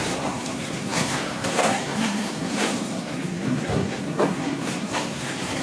Husavik, Iceland grocery store
shopping in Kasko grocery store in Husavik, Iceland